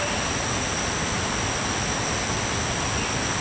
種瓜路, 桃米里 Puli Township - Frogs chirping
Various types of frogs chirping
Zoom H2n MS+ XY
Nantou County, Taiwan